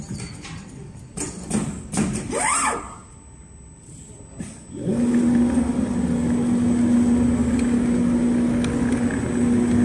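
Richpeace automatic furniture sewing machine running. A few sharp clicks and a short rising whine, then a quieter pause of about two seconds. About halfway through the machine starts up again with a steady hum as the sewing head travels across the panel.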